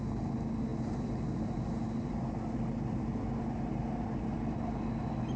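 Car engine idling: a steady, unchanging low hum.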